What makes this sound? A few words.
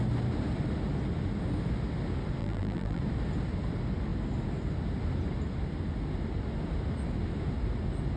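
ambient noise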